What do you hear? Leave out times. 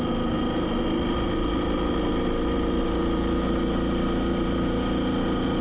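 A vehicle engine running steadily under way.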